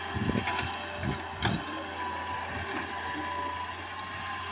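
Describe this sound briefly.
Hitachi tracked excavator running as it works, a steady engine hum with a high whine, broken by irregular low thumps.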